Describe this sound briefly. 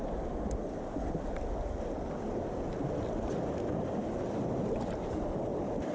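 Wind buffeting the action camera's microphone.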